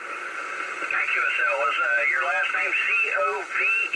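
A CB radio's speaker receiving a lower-sideband signal. A steady hiss comes in suddenly just after the start, and from about a second in a distant operator's thin, band-limited voice rides on top of it.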